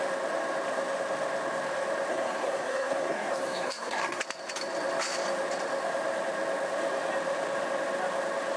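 Steady mechanical hum holding several even tones, with a brief cluster of clicks and knocks about halfway through.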